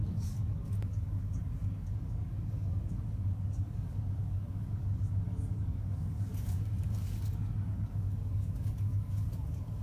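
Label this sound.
ferry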